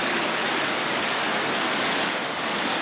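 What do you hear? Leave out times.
Steady, loud rush of river water pouring over a weir.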